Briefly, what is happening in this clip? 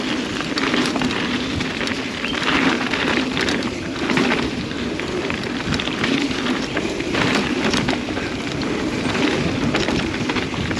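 Mountain bike riding down a dirt trail: a continuous rush of tyre and trail noise, crackling with many small knocks and rattles from the bike over rough ground.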